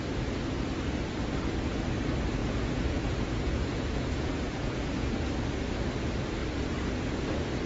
Soundscapes > Nature
RAIN-Samsung Galaxy Smartphone Heavy, Rumbling Wind Nicholas Judy TDC
Heavy rain, rumbling wind.
nature, rain